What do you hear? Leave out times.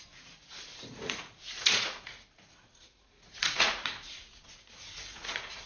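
Pages of a textbook being leafed through: several brief, irregular rustles with light knocks of handling.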